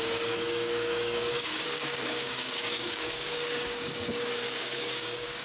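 Bagless upright vacuum running with a steady motor whine that settles to pitch just after switch-on. It crackles as it is pushed over a shag rug and sucks up scattered grit and debris.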